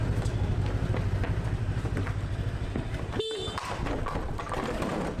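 Steady low rumble of a running motor vehicle, with one short horn beep a little past halfway.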